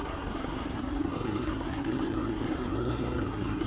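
KTM 350 EXC-F dirt bike's single-cylinder four-stroke engine running steadily while being ridden, its pitch wavering a little.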